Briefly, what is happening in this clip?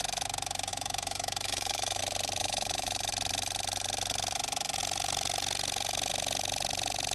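Film projector running: a steady, rapid mechanical rattle of the film-advance mechanism.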